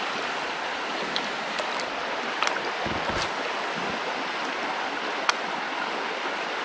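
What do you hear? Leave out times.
Fast river water rushing over rapids, a steady noise.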